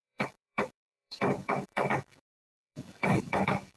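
Chalk tapping and scraping on a blackboard as words are written: a string of short, irregular taps, bunching up about three seconds in.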